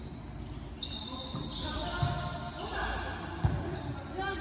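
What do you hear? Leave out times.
Volleyball rally in a large echoing gym: a volleyball being hit and slapping the floor in several sharp smacks.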